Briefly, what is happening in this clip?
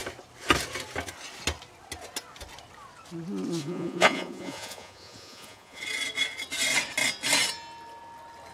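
Metal pizza peel scraping and clinking on the oven floor and against a ceramic plate as a pizza is drawn out and slid onto the plate.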